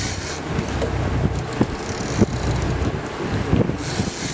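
Boat's engine running under way, with wind buffeting the microphone and the wake rushing past.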